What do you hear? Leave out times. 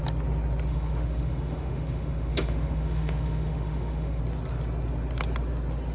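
Steady low rumble of supermarket background noise around a refrigerated produce display, with a few sharp clicks of plastic berry clamshells being picked up and handled.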